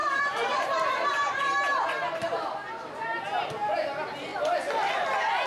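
Several voices shouting and calling out over one another without a break, as players and onlookers do during a football match.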